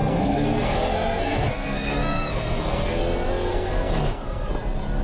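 Straight-piped 2015 Dodge Charger R/T's HEMI V8 accelerating hard, heard from inside the cabin. The revs climb and drop back twice as it shifts up.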